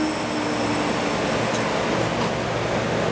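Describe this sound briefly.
SEPTA Silverliner V electric multiple-unit commuter train pulling into the station and running along the platform as it slows, growing steadily louder as it nears.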